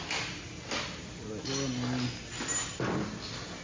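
Knocks and a clunk from engine intake parts being handled and set down on a shop floor. The loudest is a single sharp knock about three seconds in.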